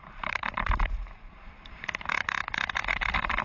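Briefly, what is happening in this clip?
Mountain bike running fast down a gravel trail.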